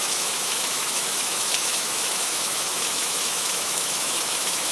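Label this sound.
hiss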